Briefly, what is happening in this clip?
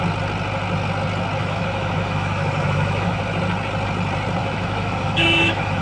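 JCB 3DX backhoe loader's diesel engine running steadily under load while it works its backhoe arm.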